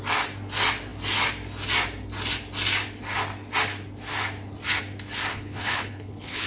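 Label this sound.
stirring food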